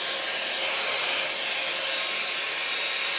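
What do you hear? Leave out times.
Hair dryer running steadily, blowing wet acrylic paint across a canvas in a Dutch pour.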